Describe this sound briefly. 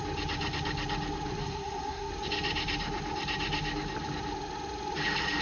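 Cue-repair lathe running steadily while a lathe cutting tool is fed into a jump tip to cut it down toward the ferrule.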